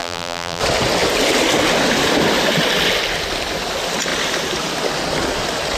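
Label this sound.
sea waves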